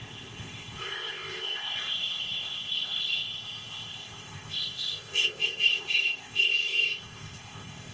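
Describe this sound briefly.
Vehicle horns honking in jammed street traffic.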